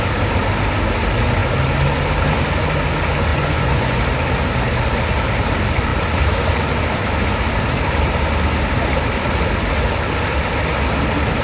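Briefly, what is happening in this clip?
Shallow stream rushing steadily over rocks, under the sound of an engine running.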